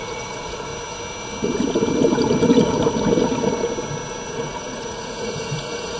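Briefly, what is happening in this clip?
Underwater sound from a scuba diver's camera.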